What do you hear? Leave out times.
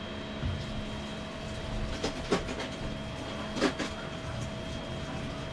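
Plastic toys clattering and knocking as a child handles them in plastic storage bins, with scattered clicks and a few dull thumps, over a steady hum.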